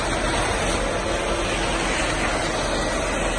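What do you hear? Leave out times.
Husqvarna W70P industrial wet vacuum running steadily, its motor drawing water and concrete slurry off the floor through a squeegee floor nozzle and hose as a continuous rushing noise.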